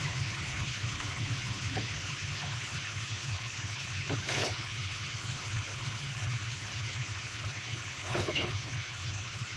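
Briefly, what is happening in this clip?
Green chilies and garlic sizzling steadily in hot oil in a wok.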